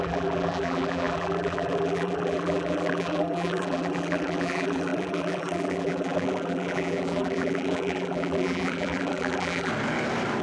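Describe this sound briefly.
A pack of endurance racing cars, LMP2 and LMP3 prototypes and GT cars, running together past the spectators. Many engine notes overlap at once, rising and falling as the cars accelerate and lift through the corner, with no break in the sound.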